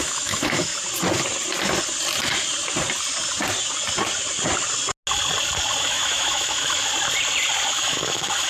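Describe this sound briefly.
Steady high chirring of insects with scattered light clicks.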